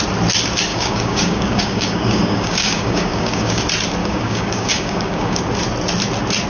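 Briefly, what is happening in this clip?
Plastic 3x3 speedcube being turned rapidly by hand: a fast, irregular run of light clicks and rattles from the layers turning.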